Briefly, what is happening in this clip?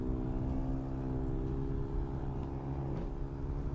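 Scooter engine with an aftermarket exhaust running hard alongside, a steady engine note that climbs slightly in pitch, over wind rushing on the microphone.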